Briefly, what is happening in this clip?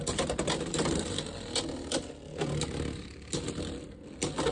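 Wyvern Gale and Sphinx Cowl Beyblade X spinning tops battling in a clear plastic stadium: a steady whirring hum as they spin on the plastic floor.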